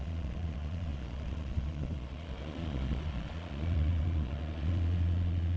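A large V8 SUV engine, a Nissan Patrol, running while the vehicle sits stuck sideways in soft sand. The low hum is steady and gets louder about three and a half seconds in.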